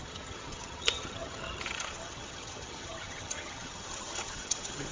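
Pork skewers sizzling and crackling faintly on a wire grill over a fire, with one sharp click about a second in and a hiss that picks up near the end.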